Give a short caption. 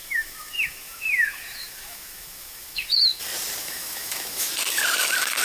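A few short bird calls at dusk.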